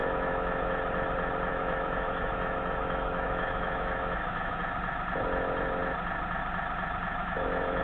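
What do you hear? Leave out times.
Steady, unchanging engine-idle sound from RC model trucks.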